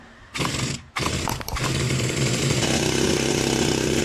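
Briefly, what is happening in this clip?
Small two-stroke hedge trimmer engine being pull-started: about four short pulls on the recoil starter.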